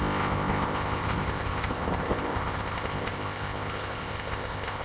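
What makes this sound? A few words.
tractor engine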